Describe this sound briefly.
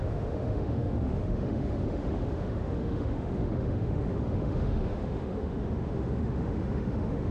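Surf breaking and washing over a rocky shore, mixed with wind buffeting the microphone: a steady rumbling noise.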